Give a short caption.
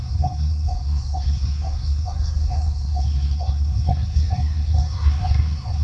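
Outdoor ambience.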